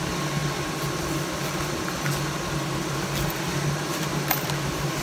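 Steady low mechanical hum, with a couple of faint clicks about two and four and a half seconds in.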